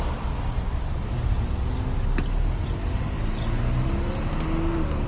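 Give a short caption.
Steady low road rumble from a moving bicycle with a car following close behind.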